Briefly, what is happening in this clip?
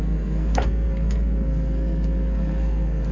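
Diesel engine of a New Holland Kobelco E50.2 mini excavator running steadily while digging, its pitch shifting slightly now and then. A few sharp knocks are scattered through.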